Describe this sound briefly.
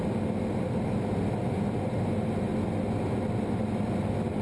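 Cessna 210 Turbo's turbocharged six-cylinder engine and propeller droning steadily, heard inside the cabin.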